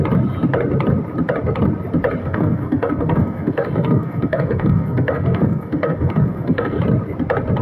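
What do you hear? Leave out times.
Automatic wire-forming machine running, bending steel wire into small teardrop-shaped hooks, with a fast, even mechanical clatter that does not let up.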